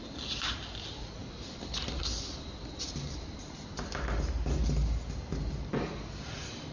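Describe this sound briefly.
A sheet of A4 paper being folded by hand, with irregular rustling and scraping as fingers slide along the folds to press the creases flat.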